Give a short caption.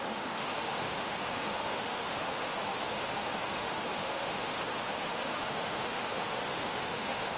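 Stream water pouring over a low rock ledge in small cascades, a steady rushing splash that holds an even level throughout.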